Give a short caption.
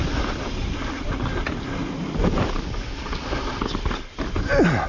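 Transition Spire mountain bike descending a rough trail: continuous tyre rumble and rattling, broken by repeated sharp knocks from hits and landings.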